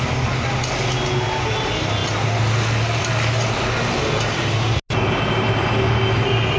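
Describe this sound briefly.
Potato and pointed gourd pieces frying in oil in a non-stick kadhai, a steady sizzle with a metal spatula stirring, over a low steady hum.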